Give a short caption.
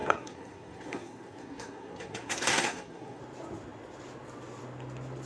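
Metal-on-metal clinks of a spanner and motorcycle front-shock parts being handled, in three short clusters.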